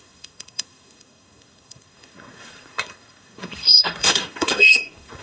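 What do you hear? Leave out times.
Handling at a wood stove: a couple of faint clicks.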